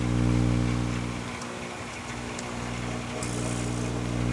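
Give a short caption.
Microwave oven running with its door removed.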